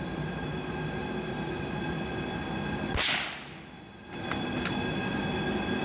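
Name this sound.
rifle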